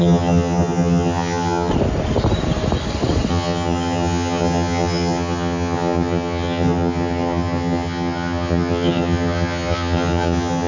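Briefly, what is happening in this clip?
Riding noise from an electric-converted vintage Vespa scooter: steady wind and road rumble with no engine beat, plus a few short squeaks.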